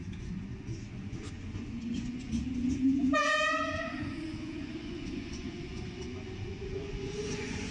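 DB Class 420 S-Bahn electric multiple unit pulling away, its traction motor whine rising steadily in pitch as it gathers speed. A short horn blast sounds about three seconds in.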